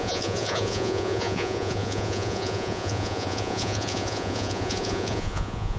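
A few light metallic clicks and scrapes from hand tools as an injector is worked loose from a first-gen Cummins 12-valve cylinder head, over a steady low background hum.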